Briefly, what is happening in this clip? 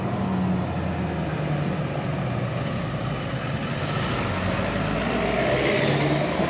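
Street traffic.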